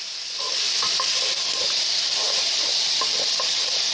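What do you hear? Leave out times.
Meat sizzling in a hot frying pan.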